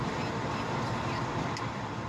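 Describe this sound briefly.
Car engine running at low revs with road noise, heard from inside the cabin while creeping in stop-and-go traffic: a steady low hum.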